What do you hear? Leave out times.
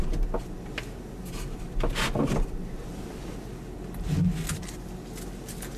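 Trading cards being gathered up and tidied on a table: a few scattered soft taps and rustles.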